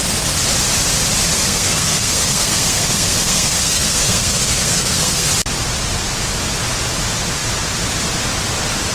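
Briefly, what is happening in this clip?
A river in flood, fast brown water rushing over rapids and a weir, heard as a steady rushing noise.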